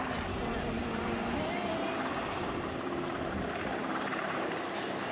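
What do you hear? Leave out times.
Sikorsky S-70 Seahawk helicopter flying past, its rotor and turbine engines running steadily and loudly.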